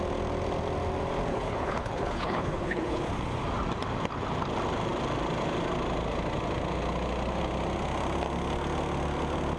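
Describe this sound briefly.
Go-kart engine running hard under racing, its pitch rising and falling as the throttle is opened and closed, over a constant rush of noise.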